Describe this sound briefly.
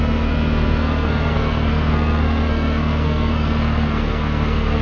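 Cessna 152's Lycoming O-235 four-cylinder engine and propeller running steadily in flight, heard from inside the cabin.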